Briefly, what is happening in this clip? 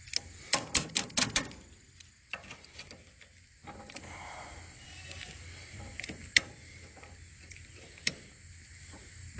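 Needle-nose pliers working at a rusty cotter key in the reel-lift cylinder pin: scattered sharp metal clicks and scrapes.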